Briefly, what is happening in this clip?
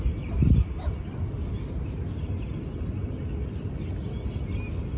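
Outdoor park ambience.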